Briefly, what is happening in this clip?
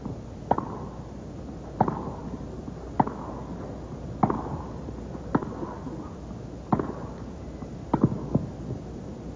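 Tennis rally.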